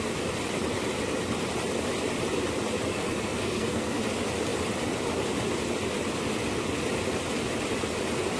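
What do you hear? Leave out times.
Fast-flowing irrigation channel water rushing over small rapids, a steady, unbroken rush.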